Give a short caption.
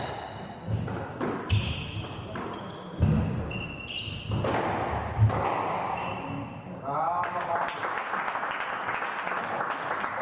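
A squash rally.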